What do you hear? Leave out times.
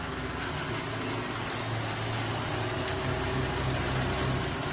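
Textile cone winding machine running, its electric drum motors and grooved traverse drums humming steadily with a low tone that swells and fades. A few sharp clicks come through.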